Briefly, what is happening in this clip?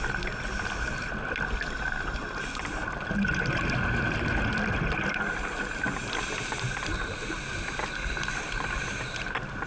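Scuba diver breathing through a regulator underwater.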